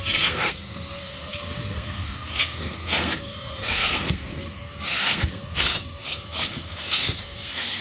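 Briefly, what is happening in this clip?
Victor V9 600 W commercial bagged vacuum cleaner running with a steady hum and airflow hiss.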